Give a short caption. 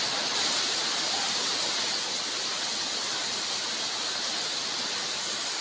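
Heavy rain pouring down steadily, a dense, even hiss.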